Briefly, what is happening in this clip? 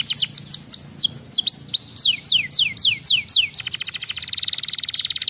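Domestic canary singing: a run of quick downward-sweeping whistled notes that speed up.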